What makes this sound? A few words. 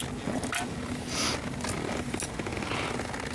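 suspension bridge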